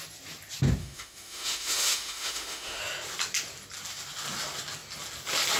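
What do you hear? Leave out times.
Toy packaging being handled and opened.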